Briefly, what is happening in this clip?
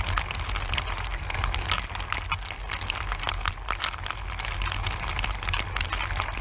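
Dishwasher wash cycle heard from inside the tub: the circulation pump hums low and steady while the spray arm throws water that hisses and splashes against the racks and walls.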